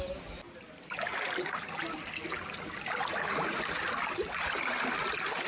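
Water flowing and splashing in a steady rush, louder from about two and a half seconds in.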